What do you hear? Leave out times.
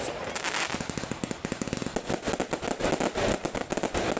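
Aerial fireworks bursting in a dense run of bangs and crackling.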